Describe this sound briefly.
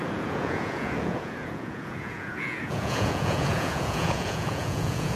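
Sea surf washing steadily onto the shore, with wind buffeting the microphone.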